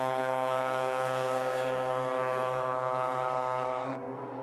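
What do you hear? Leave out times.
A single-engine ski plane's piston engine and propeller running at high power, a loud steady drone.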